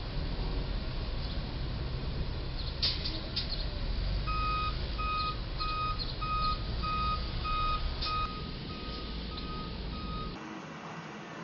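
Backup alarm of a Ryder box truck beeping about twice a second, the truck put in reverse to back out from under the low bridge, starting about four seconds in over a steady low rumble of engines and traffic. A couple of sharp knocks come about two and a half seconds in.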